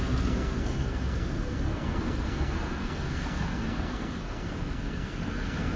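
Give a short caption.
Road traffic on a city street.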